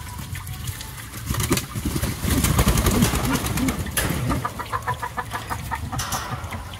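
Flock of Novogen laying hens making soft, low calls. There is a quick run of short clicks around five seconds in.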